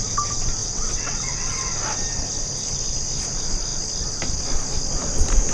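A steady, high-pitched chorus of insects drones without a break. Low rumble from the handheld microphone grows toward the end.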